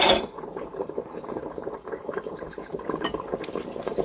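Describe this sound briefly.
Pork kimchi stew bubbling at a simmer: a steady crackle of small popping bubbles.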